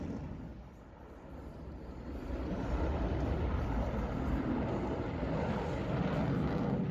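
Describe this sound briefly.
Jet noise from an F-35A fighter's single Pratt & Whitney F135 turbofan as the jet flies its display overhead.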